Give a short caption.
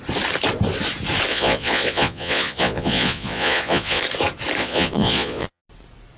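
Hands squishing, kneading and stretching slime, with dense crackling and popping of air pockets and sticky tearing as it pulls apart.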